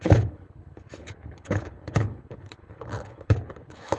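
Handling noise: a small cardboard parts box being moved and set down on a plastic table, with a series of short knocks and rustles. The loudest knock comes about a third of a second in.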